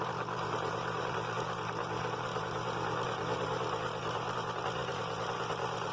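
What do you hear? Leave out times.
Scroll saw running steadily, its reciprocating blade cutting through a wood blank as the piece is guided by hand; a steady motor hum under the cutting noise.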